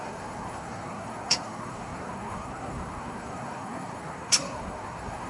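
Two short, sharp woodpecker calls about three seconds apart, over a steady hum of road traffic.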